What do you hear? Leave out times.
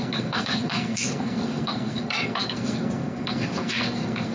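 Chalk writing on a blackboard: irregular sharp taps and short scratches as the letters go down, over a steady low hum.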